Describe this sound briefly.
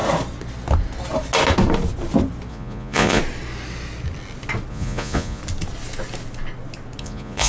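Hands opening a sealed cardboard trading-card box: a snap-off utility knife slits the seal, with cardboard scraping and rustling.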